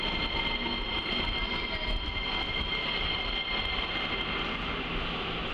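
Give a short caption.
Sofia Metro train running in the station: a loud, steady rumble with a high-pitched squeal held over it.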